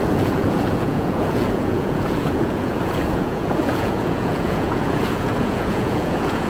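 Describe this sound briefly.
Atlantic Ocean surf breaking and washing ashore in a steady rush, with wind buffeting the microphone.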